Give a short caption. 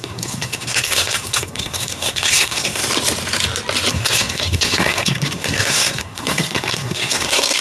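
Pink plastic bubble wrap and paper wrapping crinkling and rustling as a package is unwrapped by hand.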